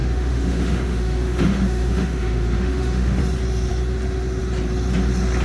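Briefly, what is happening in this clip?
Cat 314 tracked excavator running under load, its diesel engine and hydraulics making a steady drone with a constant whine, while it pushes over and breaks up trees: scattered sharp cracks and snaps of wood.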